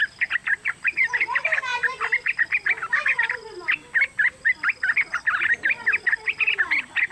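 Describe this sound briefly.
Young yellow-vented bulbul (trucukan) singing a continuous fast, chattering warble, broken only by short pauses.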